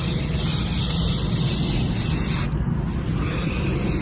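Aerosol can of vanilla cover-scent spray hissing: one long spray, a break about two and a half seconds in, then a second shorter spray that stops near the end.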